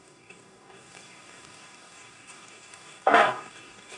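Pork and potato curry sizzling softly in a covered pan. About three seconds in comes a loud short clatter as the metal lid is lifted off, then a small knock.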